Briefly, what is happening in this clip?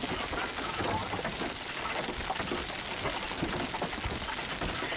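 Heavy rain mixed with hail pelting down, a dense, steady hiss of countless small impacts.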